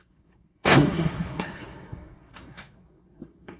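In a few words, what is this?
rifle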